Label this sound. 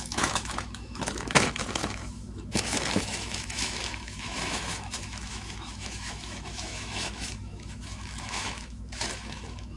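paper wrapper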